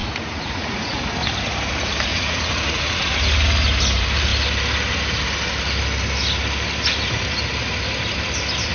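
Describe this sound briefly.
Porsche 911's flat-six engine running at low speed as the car creeps and manoeuvres.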